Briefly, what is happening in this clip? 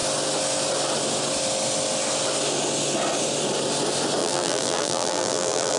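Pressure washer running, a steady loud hiss of water jet with the pump's hum under it, rinsing cleaner off the underside of a car's rear wheel arch and springs.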